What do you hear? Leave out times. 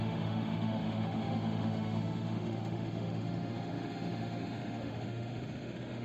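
Mahindra Yuvo 575 tractor's diesel engine running steadily under load as it drives a rotavator through wet mud.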